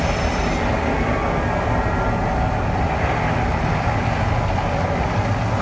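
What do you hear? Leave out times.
Mirage volcano show erupting.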